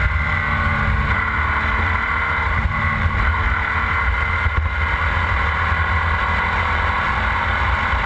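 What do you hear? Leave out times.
Formula Vee race car's air-cooled 1200 cc VW flat-four engine running hard at racing speed, heard on board. Its pitch rises and dips gently with the throttle.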